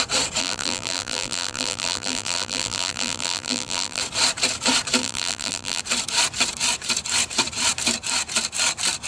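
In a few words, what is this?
bucksaw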